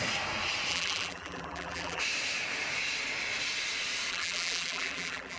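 Steam hissing from a metre-gauge 230-type steam locomotive, the 'Bretonne': a one-second burst, then after a short pause a longer, steady hiss of about three seconds.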